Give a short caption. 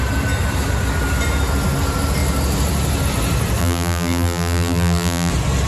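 Amtrak passenger cars rolling past with their wheels clicking over rail joints.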